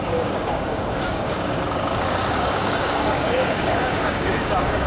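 Steady street traffic noise mixed with indistinct crowd voices, with a short higher-pitched tone just before the end.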